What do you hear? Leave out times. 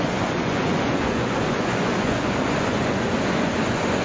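Ocean surf breaking and washing ashore, a continuous rush of noise, with wind buffeting the microphone. The level jumps abruptly a few times.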